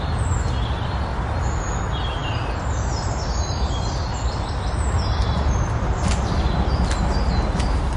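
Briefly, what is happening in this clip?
Several small birds chirping and calling in woodland, short high notes scattered through most of the clip, over a steady low rumble.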